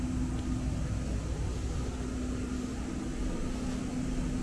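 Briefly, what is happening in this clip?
Steady low hum and drone inside a stopped Muni Metro light-rail car.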